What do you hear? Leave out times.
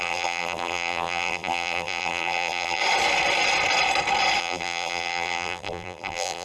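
Sailboat sheet winch being cranked.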